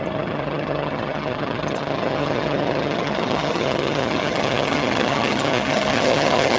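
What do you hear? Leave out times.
Firefighting helicopter hovering low with its water bucket slung beneath, a steady rotor beat under a thin engine whine.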